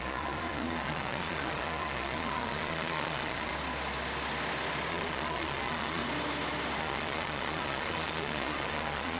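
Steady din of road traffic, with vehicle engines idling and running and faint voices underneath.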